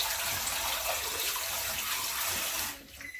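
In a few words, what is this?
water tap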